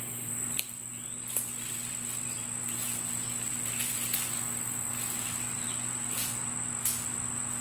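Insects calling in a steady, high-pitched, unbroken drone, with a low steady hum beneath and a few brief crackles.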